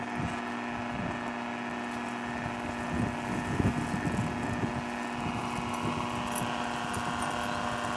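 Aqua 712 automatic radio direction finder running, giving a steady hum made of several fixed tones over an even hiss, with a few irregular low rumbles in the middle.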